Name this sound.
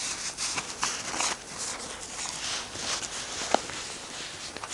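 snow footsteps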